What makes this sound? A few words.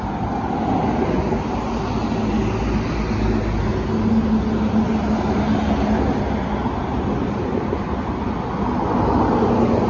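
bus engine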